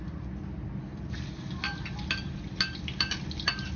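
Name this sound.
frying food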